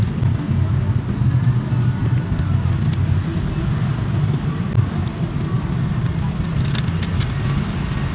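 Steady low hum under scattered light clicks and taps as a phone's back cover is handled and pressed down by hand and its protective film is peeled off.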